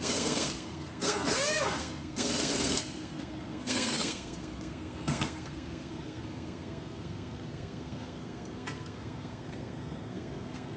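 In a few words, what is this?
brake caliper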